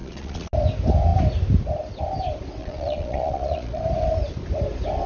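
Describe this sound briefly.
Caged spotted doves (cu gáy) cooing in a cooing match, their deep coo phrases following one another almost without pause. A low rumble rises and falls underneath at times.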